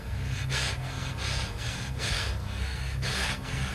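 A man breathing heavily in short, quick breaths close to the microphone, over a steady low hum.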